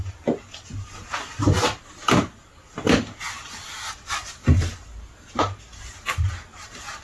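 Scattered light knocks, taps and rubbing as a horn, sinew and maple Turkish flight bow is handled and strapped onto its bending form; the two sharpest knocks come about two and three seconds in.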